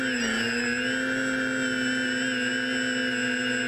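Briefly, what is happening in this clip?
DJI F550 Flamewheel hexacopter's brushless motors and propellers running steadily, heard from the GoPro mounted on the craft.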